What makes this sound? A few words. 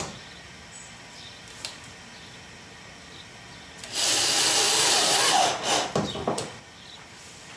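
power drill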